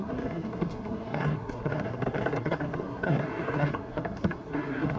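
Inside a police patrol car's cabin, its engine and road and wind noise as it accelerates hard at highway speed. Short repeated tones come in over it in the second half.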